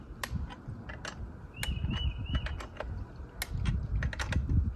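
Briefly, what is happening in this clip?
Irregular sharp clicks and knocks of hand work on an Alaskan chainsaw mill being set to a new cutting height, with no saw running. A short high chirp repeats in quick runs of three.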